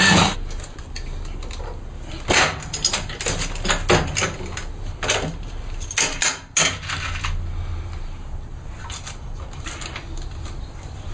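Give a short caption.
Cordless drill/driver running in short bursts as it drives pocket screws into a wooden frame joint. Between the bursts come sharp clicks and knocks from handling the screws, clamp and wood.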